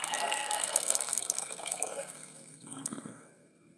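Clear liquid poured from a glass into a plastic bucket of muddy water, splashing for about two and a half seconds and then tailing off.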